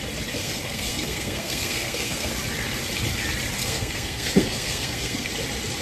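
Water pouring and trickling steadily as an elephant is bathed, with one short knock about four and a half seconds in.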